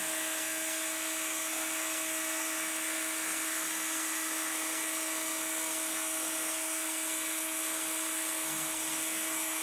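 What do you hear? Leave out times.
CNC router spindle running steadily with a high whine and hiss while a single-flute 1/8-inch end mill cuts through 1/4-inch black ABS plastic, run at low spindle speed and a fast feed to keep the plastic from melting.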